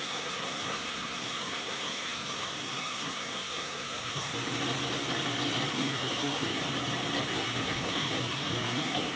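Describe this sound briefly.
Band sawmill running as a jackfruit log on its carriage is fed through the blade.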